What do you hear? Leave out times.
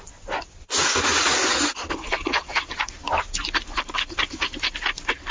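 Close-miked eating sounds of a person eating crab legs and ramen noodles: wet chewing, lip smacks and quick mouth clicks.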